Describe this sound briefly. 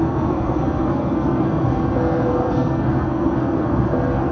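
Boeing 737 MAX 9's CFM LEAP-1B turbofan engines heard inside the passenger cabin during the climb after takeoff: a steady, unbroken drone with faint high whines from the fans.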